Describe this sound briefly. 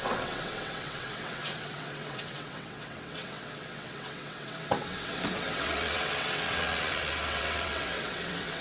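Car engine idling with a steady low hum and a few faint knocks.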